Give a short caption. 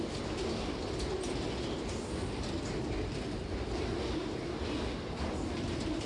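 Wagons of a fast SCT freight train rushing past at track speed: a steady rumble of steel wheels on rail, with repeated sharp wheel clicks.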